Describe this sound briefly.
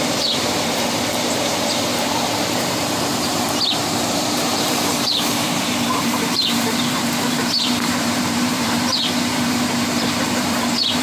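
Young hens peeping.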